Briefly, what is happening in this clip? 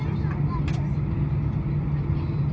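Cabin noise of an Airbus A320-214 taxiing, heard from a window seat beside the wing: the CFM56 engines run steadily at low power with a steady low hum, and sharp clicks come now and then.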